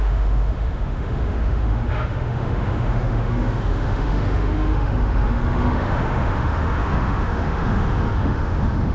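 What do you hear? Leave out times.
Steady city traffic and road noise from a moving car, with a deep wind rumble on the microphone.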